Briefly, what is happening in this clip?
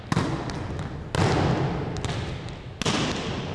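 Volleyballs being struck and bouncing on a hardwood gym floor.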